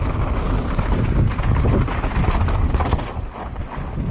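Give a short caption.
Wind buffeting the microphone over the rattle of a downhill mountain bike ridden fast down a steep dirt trail, with irregular knocks from the bike and tyres.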